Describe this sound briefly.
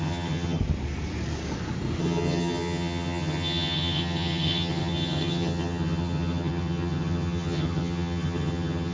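Steady engine drone of a small motor vehicle driving along a city street in traffic, heard from on board.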